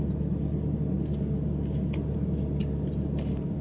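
A person chewing food with a few faint, scattered clicks of mouth and fork sounds, over a steady low hum inside a car.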